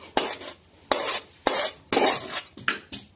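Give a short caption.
Steel ladle scraping crumbled scrambled egg out of a metal kadai into a steel bowl.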